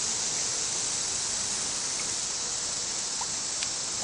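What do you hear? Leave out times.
Steady high-pitched insect drone, a summer chorus of crickets.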